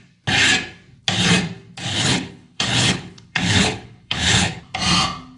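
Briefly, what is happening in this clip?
Flat hand file rasping across the steel blade of an old screwdriver held in a vise, reshaping the rusty metal.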